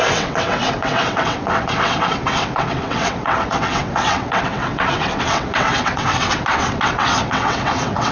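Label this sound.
chalk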